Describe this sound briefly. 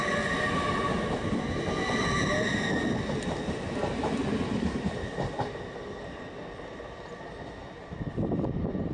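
LNER Azuma (Hitachi Class 800-series) train running slowly past along the platform. A rumble of wheels on rail sits under a whine from its traction equipment that holds steady tones and steps between pitches.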